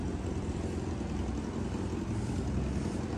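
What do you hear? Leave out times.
City street traffic: a steady low rumble of passing cars and trucks.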